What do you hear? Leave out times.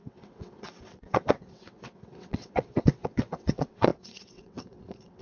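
A fluted pastry wheel cutting strips in rolled dough on a silicone baking mat.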